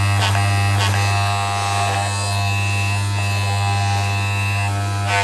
Hair Clippers / Hair-cut with Clippers. In hand and in use.